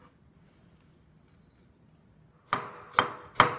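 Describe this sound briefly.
Kitchen knife julienning carrot and daikon on a wooden cutting board: sharp knocks of the blade striking the board.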